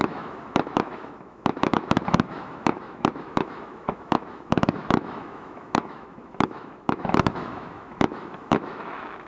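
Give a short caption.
Aerial fireworks display.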